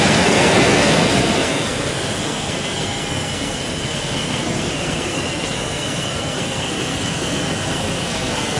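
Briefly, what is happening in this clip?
Jet aircraft engine revving up: a rising high whine climbs over a loud roar, peaks, and settles into a steady high whine over the running roar.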